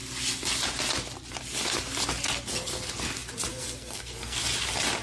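Paper seed packets and plastic zip-top bags rustling and crinkling as a hand rummages through them in a plastic tote, in quick irregular rustles, over a low steady hum.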